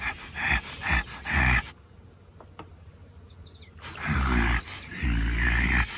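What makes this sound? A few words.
growl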